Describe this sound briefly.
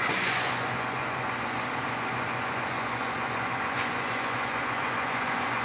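Diesel engine of an XCMG mobile crane running steadily during a lift.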